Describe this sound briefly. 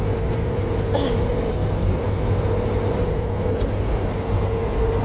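Road noise inside a car's cabin at highway speed: a steady low rumble with a steady hum, and two light clicks.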